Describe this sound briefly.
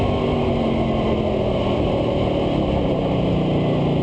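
International Harvester Scout II's engine under a heavy rush of wind and tyre noise at the front air dam.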